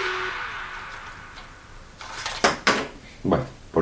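A few light plastic clicks and knocks, clustered about two to three and a half seconds in, as a toy quadcopter's small plastic camera module and body are handled.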